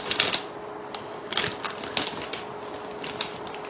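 Scattered light clicks and faint rustling from jewelry in plastic packets being handled, over a faint steady hum.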